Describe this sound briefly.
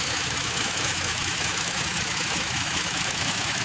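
Ford Explorer's 3.5-litre V6 idling steadily after a top-end overhaul.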